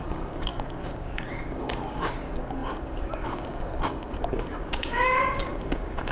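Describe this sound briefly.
Close-miked biting, crunching and chewing of sesame-crusted pastries: a dense run of crisp, irregular crunches.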